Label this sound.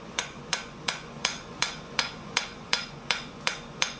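hammer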